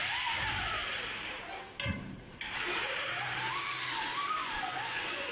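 Pleated fabric blind slid by hand along its guide cords: a hissing, rubbing slide in two strokes, the first about two seconds long and the second, after a short pause, about three seconds long, with a thin wavering squeak running through both.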